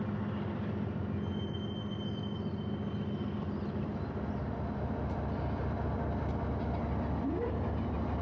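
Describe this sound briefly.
Slow-moving freight train of loaded flatcars rolling behind a GE ES44 diesel locomotive, its engine running steadily under the rumble of the wheels. A few brief high wheel squeals come through.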